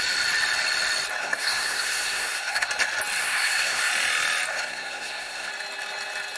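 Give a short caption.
Bench drill press running with a Forstner bit boring into a walnut board, a steady motor hum under the cutting noise. It comes in three long stretches that each start and stop abruptly.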